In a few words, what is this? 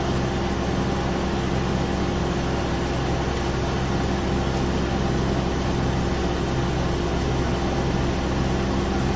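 excavator engine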